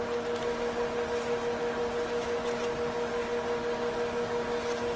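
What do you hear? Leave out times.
Steady machine-like hum made of several fixed tones over a light hiss, with a few faint light clicks now and then.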